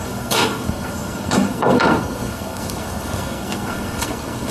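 A few short knocks and clacks: one about half a second in, two close together about two seconds in, and a faint one near the end.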